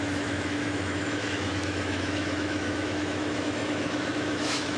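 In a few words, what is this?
freight train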